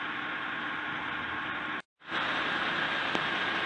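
Fire engines' diesel engines running as the trucks move off, a steady engine noise; the sound cuts out for a moment about two seconds in.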